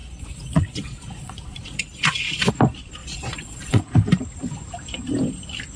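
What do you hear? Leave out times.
Water dripping and splashing, with scattered light knocks, as a baited crab line is hauled into a boat. The drips and knocks come at an irregular pace.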